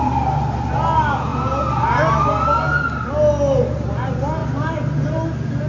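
A siren wailing, sliding down in pitch and then rising again about one and a half seconds in, with people shouting and yelling at each other over it.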